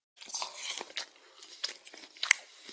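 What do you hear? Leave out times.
Silence.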